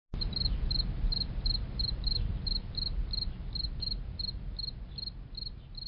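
Cricket chirping in an even rhythm of about three chirps a second, over a faint low rumble, slowly fading out.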